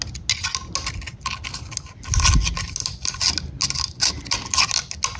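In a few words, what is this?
hand tools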